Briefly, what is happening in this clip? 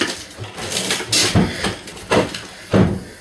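Clattering and knocking of objects being picked up, shifted and set down by hand.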